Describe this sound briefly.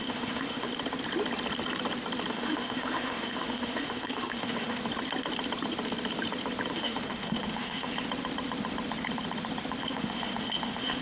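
Underwater ambience picked up by a submerged camera: a dense, continuous crackle of tiny clicks over a low hum.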